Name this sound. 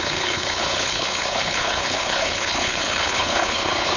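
reciprocating saw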